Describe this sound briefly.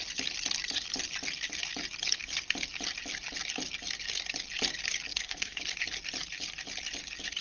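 A spoon stirring borax powder into water in a plastic cup, a continuous rapid scraping and swishing as the borax is dissolved.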